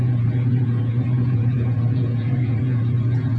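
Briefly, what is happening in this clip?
A steady low hum from a running motor, unchanging throughout.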